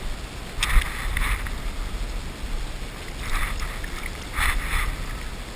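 Four short water splashes in two pairs, about a second in and again around three and a half to five seconds, as a hooked redside rainbow trout is brought to a landing net at the surface.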